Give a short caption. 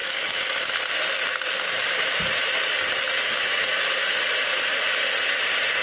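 Vitamer 500 ml portable blender running steadily as it blends a mango shake.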